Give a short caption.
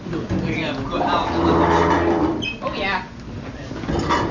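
Indistinct voices of several people talking at once, with a few knocks and handling noises.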